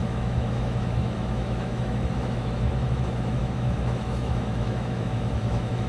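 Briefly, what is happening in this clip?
Steady low mechanical hum with scattered light clicks and taps as hands handle the plastic body and camera gimbal of a DJI Phantom 4 drone.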